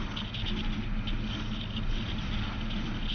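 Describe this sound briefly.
Road noise from a load being towed behind a 2012 Chevrolet Silverado 1500: a steady rumble of tyres and wind with a continual light rattle.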